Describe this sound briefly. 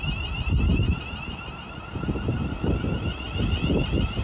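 Class 350 Desiro electric multiple unit pulling away from the platform, its traction equipment giving a steady high whine that rises slightly in pitch as it gathers speed.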